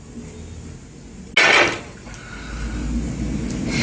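One loud, sharp crash about one and a half seconds in, ringing briefly as it dies away, followed by faint low rustling noise.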